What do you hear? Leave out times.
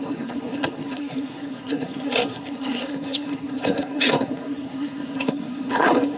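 Small plastic clicks, taps and knocks as the parts of a portable CD player, its laser pickup assembly and circuit board, are handled and fitted back into the case.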